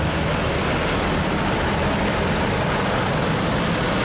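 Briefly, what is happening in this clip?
Heavy diesel trucks passing close by, with loud engine and tyre noise.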